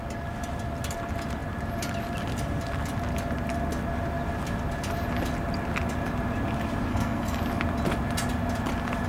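Harley-Davidson Switchback's air-cooled V-twin engine idling steadily with a loping beat, growing a little louder toward the end.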